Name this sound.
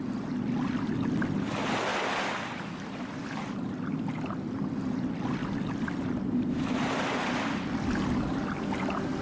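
waves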